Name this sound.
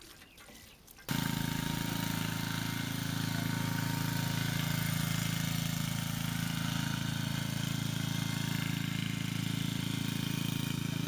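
tractor engine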